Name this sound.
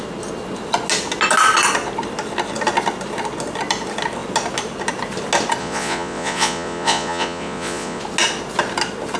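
spoon and glassware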